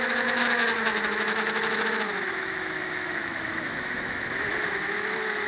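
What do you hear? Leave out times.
FPV quadcopter's brushless motors and propellers buzzing, heard through the onboard camera, with the pitch stepping up and down as the throttle changes.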